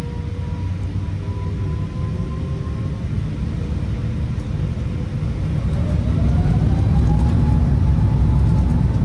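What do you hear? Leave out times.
Airbus A350-900's Rolls-Royce Trent XWB engines heard from inside the cabin over the wing: a steady low rumble.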